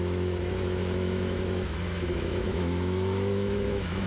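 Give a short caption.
Motorcycle engine heard from on the bike while riding: it holds a steady note.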